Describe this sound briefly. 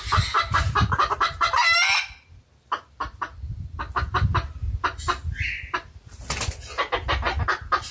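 Chickens clucking and squawking.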